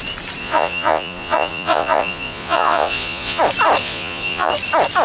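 American alligator hatchlings calling: about a dozen short, high chirps, each falling quickly in pitch, coming in an irregular string. These are the hatching calls that summon the mother to the nest. A faint, steady high-pitched pulsing runs behind them.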